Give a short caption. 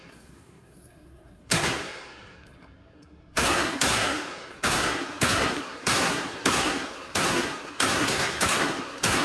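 CZ Scorpion EVO 3 S1 carbine firing 9mm semi-automatic.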